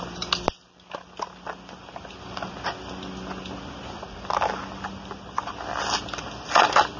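Plastic blister packaging of a die-cast toy car being worked open by hand: scattered crackles and clicks, with one sharp click about half a second in.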